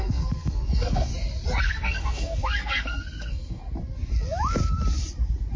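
Footsteps knocking on wooden playground deck boards, then a few high squeals from a young child that rise in pitch, around one and a half, two and a half and four and a half seconds in.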